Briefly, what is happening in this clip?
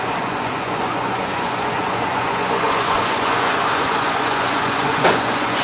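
Diesel railcar running along the line: a steady rumble of engine and wheels on rail.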